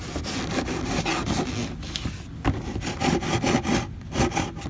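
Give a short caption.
A small cutting tool scraping and slicing along the sealed seam of a cardboard box: a continuous rasping rub with a few sharp clicks.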